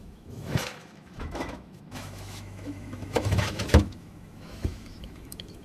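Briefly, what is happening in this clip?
A domestic cat meowing a few short times, among scattered thumps and knocks.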